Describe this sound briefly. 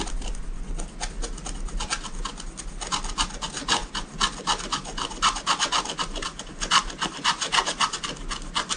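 Wooden stylus scratching the black coating off a scratch-art page in many quick, short strokes.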